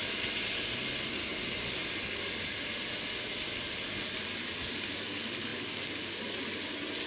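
A steady high-pitched hiss with no distinct events, fading slightly near the end.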